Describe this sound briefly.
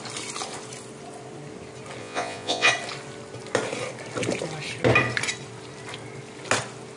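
A metal ladle stirring black-eyed peas in water in an aluminium pot, with a handful of sharp knocks as it strikes the pot's side, over a steady low hum.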